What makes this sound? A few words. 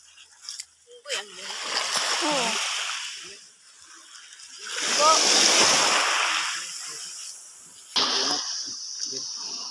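water splash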